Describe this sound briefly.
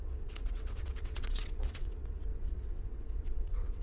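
Scissors cutting through a folded sheet of paper: a run of quick snips and slicing, over a steady low hum.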